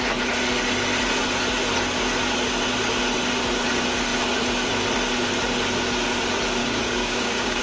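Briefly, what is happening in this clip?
Electric mixer grinder running steadily with a steel jar, blending milk, banana, dates, almonds, makhana and ice cubes into a smoothie.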